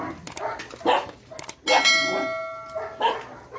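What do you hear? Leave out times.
A large pack of dogs barking, yipping and whining in many short, irregular calls.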